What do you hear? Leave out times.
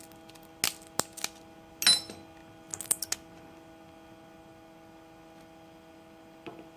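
Handling noise from a pried-open motorcycle regulator/rectifier and a screwdriver.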